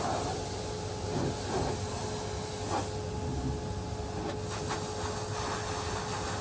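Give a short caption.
Hot-water pressure washer spraying: a steady loud hiss with a droning tone.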